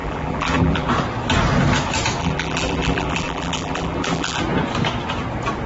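Irregular light clicks and taps of small parts being handled as a cassette deck's tape transport mechanism is fitted back into place, a dozen or so over a few seconds.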